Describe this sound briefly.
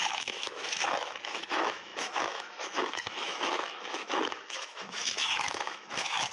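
Hard frozen cola ice bars coated in matcha powder being bitten and chewed: a dense, irregular run of crunches and cracks as the ice breaks between the teeth.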